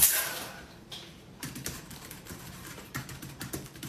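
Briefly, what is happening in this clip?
Typing on a computer keyboard: rapid, irregular key clicks.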